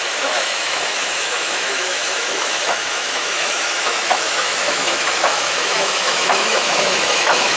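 Beyer-Garratt narrow-gauge steam locomotive standing with steam hissing steadily. Sharp ticks come about once a second from partway through.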